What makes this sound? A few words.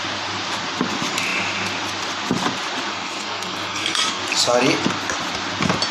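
fan motor parts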